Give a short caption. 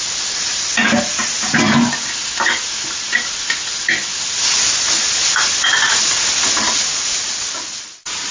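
Grated bottle gourd sizzling in hot ghee in an aluminium frying pan, with a few sharp knocks of a spoon against the pan.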